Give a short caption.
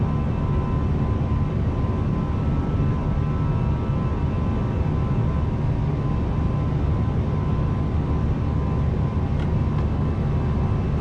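Airliner cockpit noise in the climb just after takeoff.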